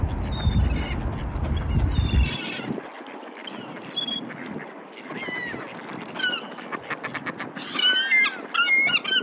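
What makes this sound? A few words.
duck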